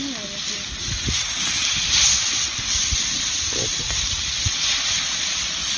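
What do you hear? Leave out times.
Marinated tilapia pieces sizzling in oil on a wide flat iron pan over a wood fire, the steady sizzle flaring up now and then as more pieces are laid on the hot metal.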